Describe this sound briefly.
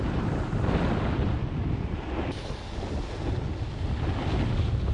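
Heavy wind buffeting an action camera's microphone during a downhill run on snow at speed, with the rushing hiss of snow sliding under the edges swelling at turns.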